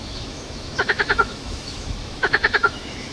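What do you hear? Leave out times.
Frogs croaking.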